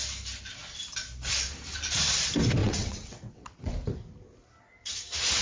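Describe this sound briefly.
Loose plastic LEGO bricks clattering and rattling as hands rummage through a pile of them.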